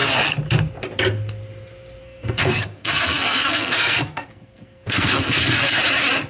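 Cordless drill driving screws into a steel refrigerator door hinge bracket, running in several short bursts to snug them tight.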